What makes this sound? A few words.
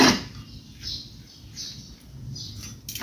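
pot lid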